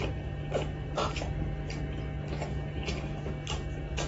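Close-miked chewing of a large crispy fried chicken burger: a handful of sharp, irregular crunching clicks, the loudest about a second in, over a faint steady low hum.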